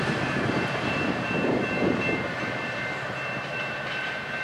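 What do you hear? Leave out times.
GO Transit train with an MP40 diesel-electric locomotive pulling away.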